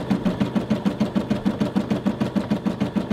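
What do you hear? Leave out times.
Brother computerized embroidery machine sewing, a fast, even run of needle strokes as it stitches an outline around a filled triangle.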